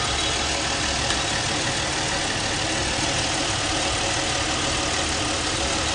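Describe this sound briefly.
Car engine idling steadily.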